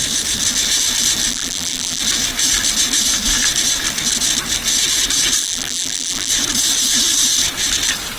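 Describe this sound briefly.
Dense, fine crackling and scratching heard underwater through a camera housing.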